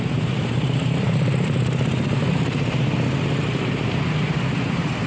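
Steady road-traffic noise: the engines of passing vehicles running continuously, with no single event standing out.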